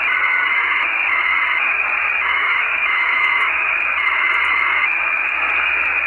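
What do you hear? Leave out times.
Radio receiver static: a steady band of hiss, like an untuned channel, with faint whistling tones that come and go at different pitches.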